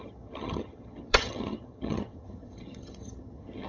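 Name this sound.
chewing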